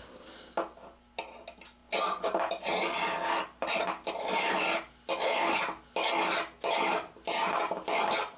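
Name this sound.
file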